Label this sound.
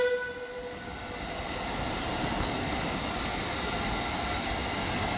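steam locomotive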